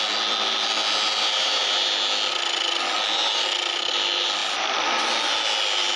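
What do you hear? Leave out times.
Electric angle grinder grinding steel.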